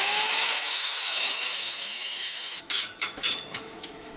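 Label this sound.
angle grinder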